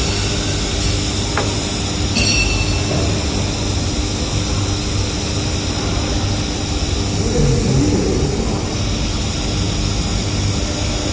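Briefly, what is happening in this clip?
Steady hiss from a robotic laser welding head running a weld along a seam in a metal plate.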